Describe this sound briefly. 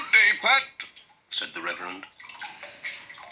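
Water dripping from a leaking roof into a metal bucket: a run of irregular drips and plinks, a few of them ringing on briefly.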